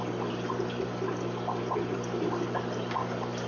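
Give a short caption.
Aquarium filtration running: water trickling and bubbling with many small pops, over a steady electrical hum from the pumps.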